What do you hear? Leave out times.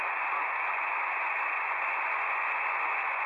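Shortwave radio static: a steady hiss of band noise from a smartphone software-defined radio receiver in lower-sideband mode, tuned to about 7.047 MHz in the 40-metre amateur band, with no station coming through.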